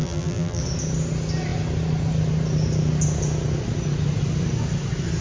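Outdoor background ambience: a steady low hum, with short, high chirps about every second.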